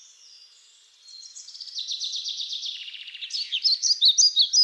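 Birds chirping: a fast high twittering starts about a second in and grows louder, ending in a quick series of sharp chirps.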